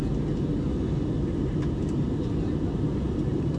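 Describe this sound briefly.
Steady low rumble of a jet airliner in flight, heard inside the cabin: engine and airflow noise, deep and unchanging.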